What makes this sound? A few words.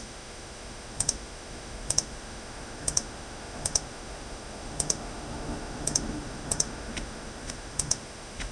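computer mouse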